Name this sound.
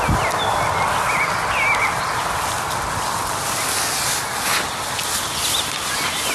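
pasture ambience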